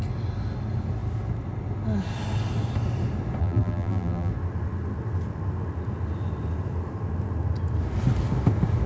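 Car interior road noise: the steady low rumble of a car driving, heard from inside the cabin.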